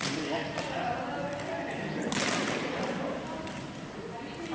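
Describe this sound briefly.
Floorball shots at goalkeepers.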